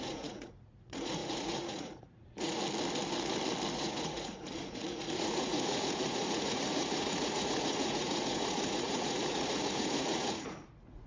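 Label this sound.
toy train motor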